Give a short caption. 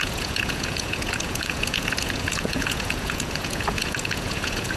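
Underwater sound of a diver on a coral reef: a steady faint hiss scattered with sharp clicks and crackles.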